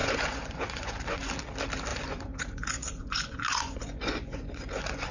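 A person chewing a mouthful of food, with irregular wet mouth noises and one louder one about three seconds in.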